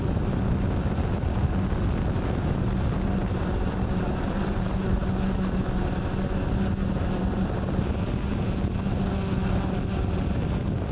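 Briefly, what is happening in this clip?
Drone's electric motors and propellers buzzing steadily, a constant hum with higher tones that shift slightly in pitch now and then. Several brief gusts of wind hiss on the microphone.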